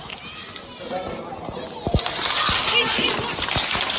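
Ice skate blades scraping and gliding on rink ice under faint background chatter of skaters, with a single sharp knock about two seconds in.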